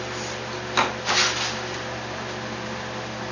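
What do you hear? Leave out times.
Light knocks and scrapes of foam-board fuselage pieces being handled and set against the workbench: a handful of separate bumps.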